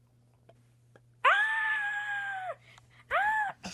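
A person's voice screaming twice: one high-pitched scream held for over a second, then a shorter one that rises and falls. A few faint clicks come before them.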